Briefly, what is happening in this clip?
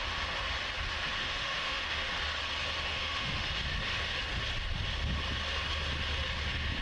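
Case IH Quadtrac 620 tracked tractor's Cummins 15-litre six-cylinder diesel running steadily.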